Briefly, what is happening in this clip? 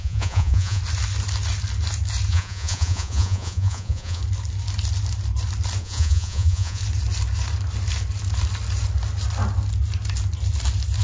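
Thin plastic shopping bag crinkling and rustling as it is flattened and folded by hand into a tight triangle.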